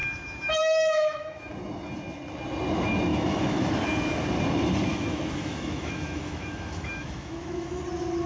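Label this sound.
level crossing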